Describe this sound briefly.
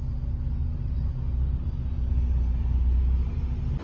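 Double-decker bus engine running with a steady low rumble, heard from on board.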